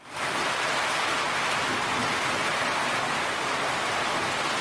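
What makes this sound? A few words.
rain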